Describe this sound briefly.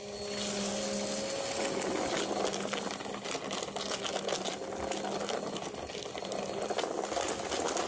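Upright vacuum cleaner running on carpet and sucking up a pile of shredded paper, scraps and shavings. Its motor hums steadily under a dense clatter and crackle of debris rattling up through the machine.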